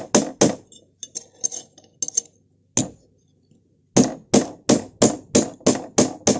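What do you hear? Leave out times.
Hammer blows on a rusty steel masonry trowel laid on a steel block, metal striking metal.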